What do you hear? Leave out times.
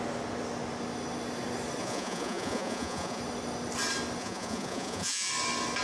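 A metal paint scraper scraping an adhesive black coating off a steel pipe in short groups of strokes.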